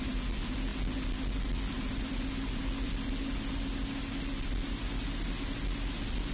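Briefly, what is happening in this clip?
Onboard sound of an enduro racing kart at speed: its Briggs & Stratton Animal single-cylinder four-stroke engine running hard near full throttle, its pitch dipping and picking up again through the lap, under heavy wind rush on the camera.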